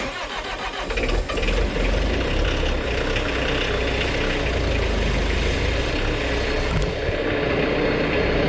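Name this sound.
skid steer engine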